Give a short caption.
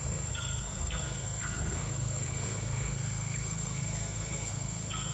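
Forest ambience: a steady high-pitched insect drone.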